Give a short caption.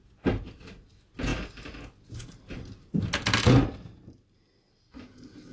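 A knife cutting through roast pork belly with crisp crackling skin on a cutting board: a string of crunching cuts and knocks of the blade on the board.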